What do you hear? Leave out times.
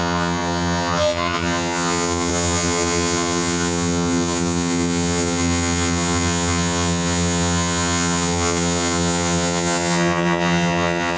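A diesel multiple unit running through the station, its engine drone and wheel noise growing louder as it approaches and passes.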